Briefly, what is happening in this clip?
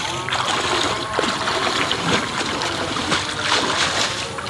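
Muddy water sloshing and splashing irregularly as someone wades through a shallow ditch and sweeps a hand scoop net through it to catch fish.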